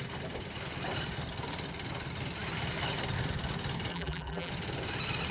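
Outboard motor running steadily, pushing the boat at trolling speed: a constant low engine hum with water and wind noise over it.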